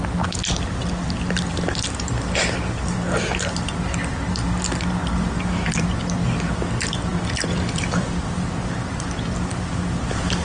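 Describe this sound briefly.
Close-up mouth sounds of a person chewing sushi.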